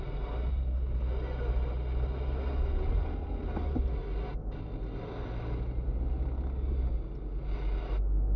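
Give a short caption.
A car driving, heard from inside the cabin: a steady low engine and tyre rumble throughout, with indistinct talk carried over it.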